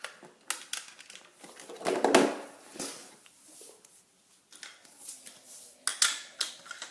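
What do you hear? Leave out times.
Irregular clicks, knocks and clatters of plastic rainbow loom pieces and supplies being handled and set down on a tile floor.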